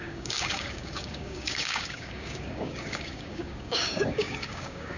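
Water splashing in a shallow rain-filled ditch, in three separate splashes, the last one about four seconds in the sharpest and loudest.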